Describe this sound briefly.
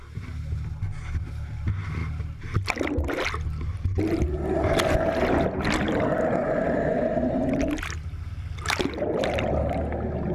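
Water rushing and gurgling around an action camera towed underwater on a trolling line, over a steady low drone.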